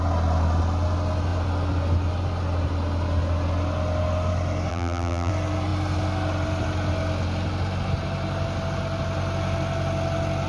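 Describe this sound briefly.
Massey Ferguson 375 tractor's Perkins four-cylinder diesel engine running steadily under load as it drags a leveller board through flooded mud, puddling a rice field.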